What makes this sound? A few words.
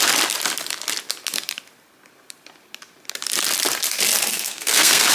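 plastic bag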